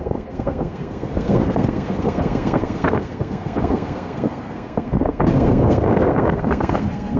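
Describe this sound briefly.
Heritage tram running along street track, heard from the window: a dense rolling rumble and rush of air.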